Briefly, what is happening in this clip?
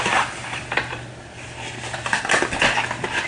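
Cardboard box of a Bosch oxygen sensor being opened and the sensor with its wiring pulled out: rustling of packaging with scattered clicks and taps.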